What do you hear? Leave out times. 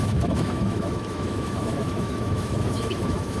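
Steady rumble of a moving passenger train heard from inside the coach, with an iron-ore freight train's hopper cars passing close alongside.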